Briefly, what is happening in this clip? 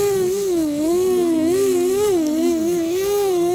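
A child's voice imitating a truck engine.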